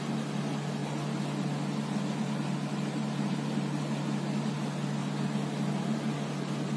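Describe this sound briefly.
Steady low hum over an even hiss, with no change in level or pitch.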